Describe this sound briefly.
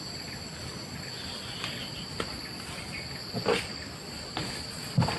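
Steady high-pitched insect chorus.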